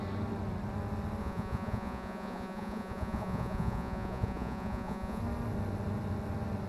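Cheerson CX-20 quadcopter's brushless motors and propellers running steadily, heard up close through the camera slung beneath it, the whine wavering slightly in pitch as the motors adjust speed.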